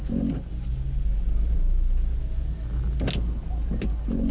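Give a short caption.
Busy street market ambience: a steady low rumble under short snatches of passers-by's voices, with a few sharp knocks scattered through.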